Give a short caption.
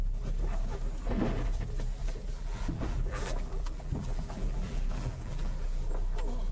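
A steady low rumble runs throughout, with several short rustles and knocks from movement close to the microphone.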